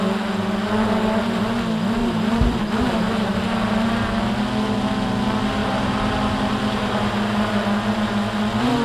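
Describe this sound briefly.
Quadcopter drone's motors and propellers buzzing loudly and steadily in flight.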